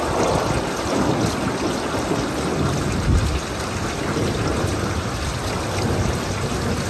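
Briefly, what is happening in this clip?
Steady rain falling.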